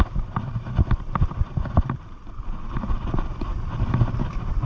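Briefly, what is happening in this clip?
Mountain bike riding down a dirt trail: tyres crunching on the dirt and the bike rattling and clattering over bumps, over a steady low rumble.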